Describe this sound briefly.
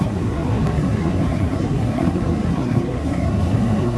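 Cabin noise inside an Airbus A380 on final approach.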